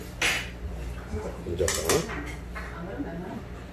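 Metal chopsticks clatter lightly against small side-dish bowls while a leaf wrap is assembled, with a short murmur from a man about two seconds in.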